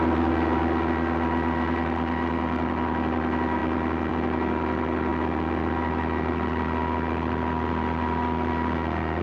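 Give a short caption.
Steamship whistle of the liner SS Southern Cross sounding one long, steady blast of several tones at once.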